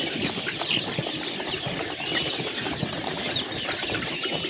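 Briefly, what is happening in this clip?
A large flock of 45-day-old cockerels in a poultry house calling all at once: a dense, unbroken chatter of many short, high calls overlapping.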